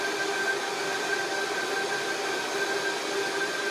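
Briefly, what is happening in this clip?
Vitamix blender motor running at a steady high speed with a loud whine, blending a small batch of liquid salad dressing.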